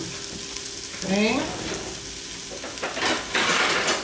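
Chopped onions and garlic sautéing in olive oil in a pot, a steady sizzle. About three seconds in come a few louder scraping, rustling noises.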